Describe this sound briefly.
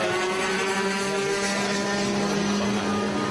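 Rotax two-stroke racing kart engines running at speed around the track, heard as a steady drone whose pitch shifts slightly as the karts pass.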